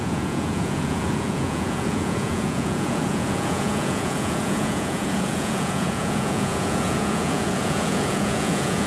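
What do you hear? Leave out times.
Claas Lexion 7500 Terra Trac combine harvester running under load while threshing soybeans with its Convio 930 header: a loud, steady blend of engine and threshing noise.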